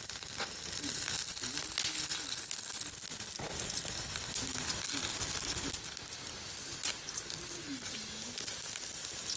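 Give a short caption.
Kindling and newspaper burning in a steel barbecue grill pan: a wood fire catching, with a steady hiss of flame and scattered sharp crackles and pops.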